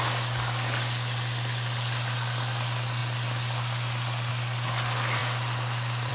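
Thin-sliced beef steak strips sizzling in hot oil in a frying pan, a steady hiss that gets louder about a third of half a second in, over a constant low hum.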